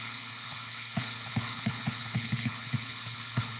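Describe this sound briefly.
Stylus tapping and clicking on a touchscreen during handwriting.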